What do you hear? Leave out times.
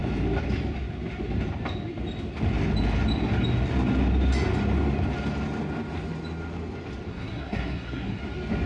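Vintage electric tramcars running on street track: a steady rumble of steel wheels on the rails.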